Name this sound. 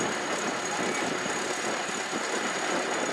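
bulldozer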